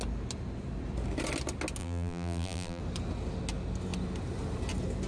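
Coins clinking in a few short clicks as a hand picks them up and counts them from the car's centre-console tray, most of them in a quick cluster about one and a half seconds in. A steady low hum of the car runs underneath.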